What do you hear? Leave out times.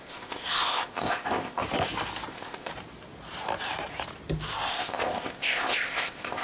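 Pages of a large hardcover photo book being turned by hand.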